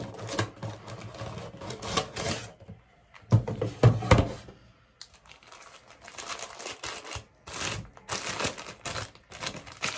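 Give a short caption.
White paper wrapping crinkling and rustling as it is handled and unfolded from around a camera, with irregular crackles.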